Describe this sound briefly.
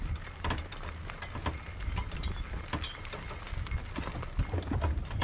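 Team of two horses being driven in harness.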